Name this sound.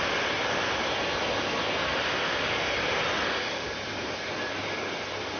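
hair dryer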